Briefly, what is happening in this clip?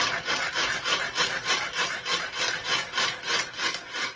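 Tupperware pull-cord hand chopper being worked, its blades whirring and rattling round the bowl as onion and garlic are chopped fine.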